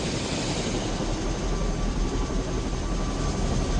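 Helicopter running steadily, a dense, even rotor and engine noise.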